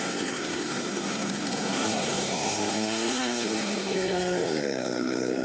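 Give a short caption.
80cc two-stroke bicycle engine kit running, its revs rising and falling several times as the throttle is worked.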